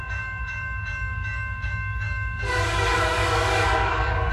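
Steady low rumble of a train with a faint regular clatter of wheels. About two and a half seconds in, a loud train horn blast with a hiss starts and holds through the end.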